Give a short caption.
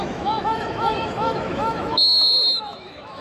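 Arena crowd and coaches shouting and calling out during a wrestling match, many voices overlapping.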